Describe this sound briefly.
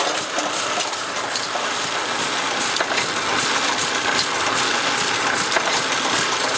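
Chandler & Price platen letterpress running steadily, with a dense run of regular mechanical clicks and clatter as the platen opens and closes on each hand-fed card for debossing.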